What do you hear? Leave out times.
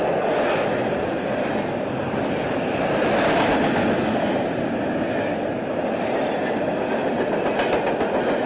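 Double-stack intermodal freight cars rolling past close by: a loud, steady rumble and rattle of steel wheels on the rails, with a few sharp clicks.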